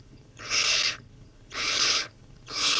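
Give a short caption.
Barn owl nestling giving its hissing, snore-like begging calls.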